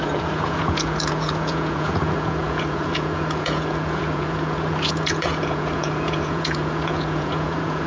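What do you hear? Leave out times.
Close-miked chewing of a mouthful of curry, rice and breaded chicken.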